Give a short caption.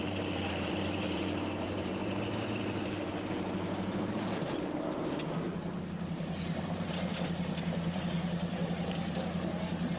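Rock-crawling 4x4 truck's engine running at low, steady revs while it crawls a rock ledge.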